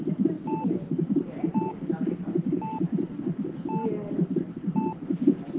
cue1-hospital
heart, hospital